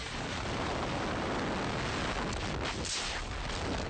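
Freefall wind roaring and buffeting the camera microphone as the tandem pair drops from the plane, a loud, unbroken rumbling rush.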